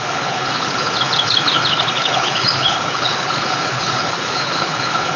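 Forest ambience: a small songbird sings a quick series of about ten short high notes, then a few thinner high whistles, over a steady faint hum.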